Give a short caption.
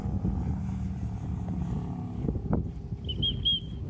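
Steady low rumble of a motor vehicle's engine.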